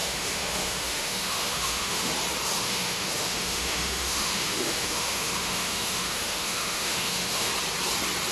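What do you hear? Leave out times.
A squeegee is pushed in strokes across a wet carpet, scraping the soapy water along.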